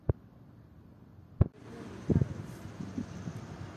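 Three sharp, short clicks in the first second and a half, then a steady outdoor background hiss with faint low sounds.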